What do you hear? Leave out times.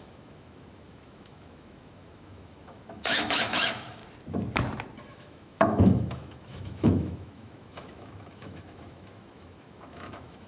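Cordless drill driving screws into 2x4 lumber: two short bursts, a few knocks as the boards are set in place.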